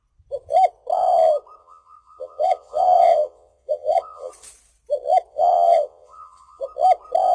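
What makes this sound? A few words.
dove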